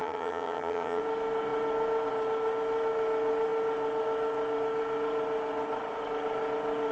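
A steady machine hum: a constant pitched drone with several tones, unchanging in level.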